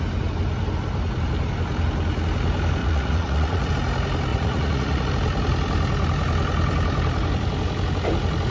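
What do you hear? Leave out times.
Case 580 Super E backhoe's 70 hp Cummins four-cylinder diesel idling steadily.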